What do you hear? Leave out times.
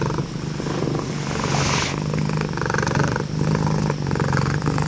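A tuxedo cat purring, quiet and steady.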